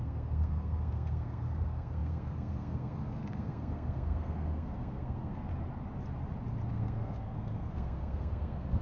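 A vehicle running with a steady low rumble. Wind buffets the microphone near the end.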